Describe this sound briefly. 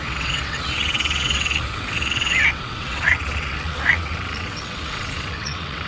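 Frog chorus: many frogs calling over and over on top of a steady high drone of calls.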